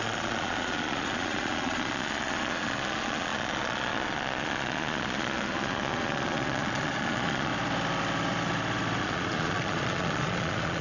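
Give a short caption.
Kubota compact tractor's small diesel engine running steadily while it drives a rear rotary tiller through the field, a constant low drone with no change in revs.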